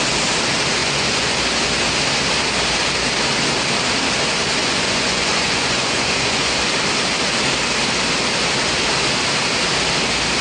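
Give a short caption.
Steady rush of water from an atrium fountain spilling over rocks into a pool: an even, unchanging hiss with a low rumble beneath.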